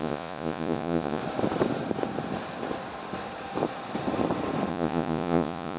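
Strong wind buffeting the microphone over open water: a loud, uneven gusting noise with no steady pitch.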